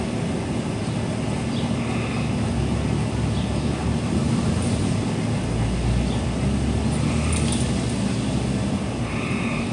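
A steady motor hum, with a deeper rumble swelling from about five and a half to eight seconds in.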